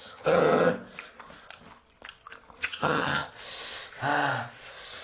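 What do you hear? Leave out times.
Close-up crunching and chewing of raw cassava, with many short crisp clicks as it is bitten and chewed. A few short wordless vocal sounds break in.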